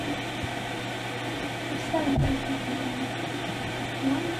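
Steady low electrical hum with background hiss, and one dull thump about halfway through.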